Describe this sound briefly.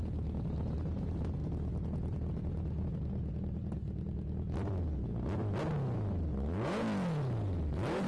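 2010 Suzuki Hayabusa GSX1300R inline-four running through an aftermarket Race Fit slip-on exhaust, idling between repeated throttle blips. The revs climb sharply and drop back, often two or three blips in quick succession.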